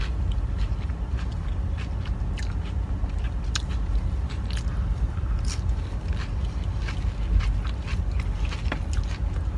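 A person chewing and biting food close to the microphone, with many short irregular crunches and mouth clicks over a steady low hum.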